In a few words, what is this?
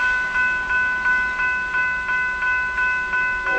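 train horn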